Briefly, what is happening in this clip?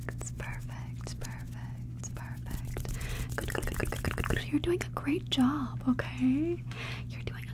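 Close-up ASMR whispering into a fluffy microphone, mixed with many small mouth clicks and hand sounds.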